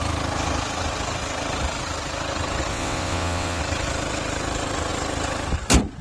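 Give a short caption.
Kia Sorento's CRDi common-rail diesel engine idling steadily with the hood open.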